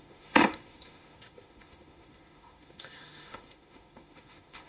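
Snow crab leg shells being cracked and eaten close to the microphone: one loud sharp snap about half a second in, then a few fainter clicks and crunches, with chewing.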